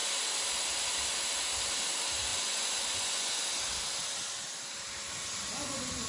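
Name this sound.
water, electric drill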